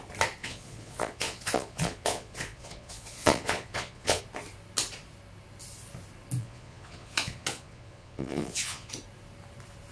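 Tarot deck being shuffled by hand: a quick run of card flicks and taps for about five seconds, then a few cards slid out and laid down on a table.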